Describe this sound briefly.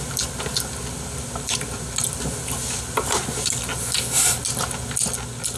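A person chewing and eating grilled meat and rice, with many small clicks and mouth sounds scattered irregularly throughout and chopsticks tapping on a plate.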